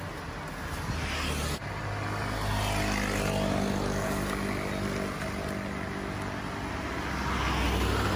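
Road traffic: motor vehicles passing close by on the road, their engine hum swelling about two seconds in and again near the end.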